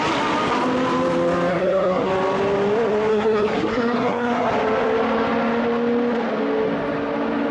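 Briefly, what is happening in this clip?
Several high-performance car engines running on a racetrack, overlapping, their pitch falling and rising as the cars lift off, accelerate and pass.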